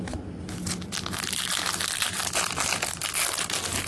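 A trading card pack wrapper being torn open and crinkled: a dense run of crackling that starts about a second in.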